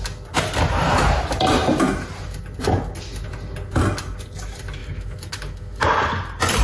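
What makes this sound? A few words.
knife chopping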